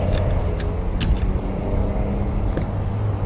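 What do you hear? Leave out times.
A motor vehicle's engine running at low, fairly steady speed, with scattered small clicks and knocks over it.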